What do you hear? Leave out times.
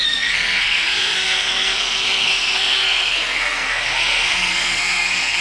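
Corded electric drill running at speed against the rusty bottom edge of a steel door, cleaning it off.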